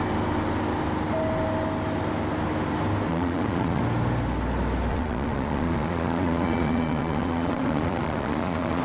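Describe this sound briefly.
KiHa 66 series diesel railcar's engine running at the platform.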